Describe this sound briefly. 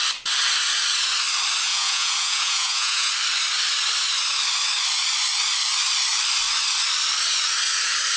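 Airbrush fitted with a homemade screen nozzle cap spraying paint.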